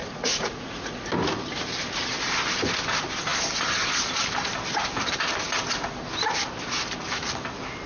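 Paper tissue wiping a small glass plate clean: a steady rubbing hiss, broken by a few sharp knocks against the glass tabletop (the loudest about a second in) and brief squeaks of tissue on glass near the end.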